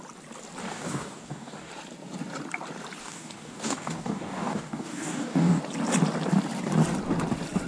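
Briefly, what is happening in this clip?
Water splashing and rippling around a small boat being paddled on a shallow river.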